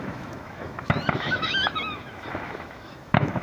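Aerial fireworks shells bursting: about four sharp bangs, the loudest near the end.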